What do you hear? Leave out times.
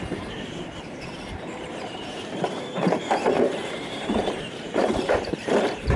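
Electric radio-controlled monster trucks racing on dirt: a steady high motor-and-gear whine, with scattered knocks and crunches from the tyres and chassis over the dirt.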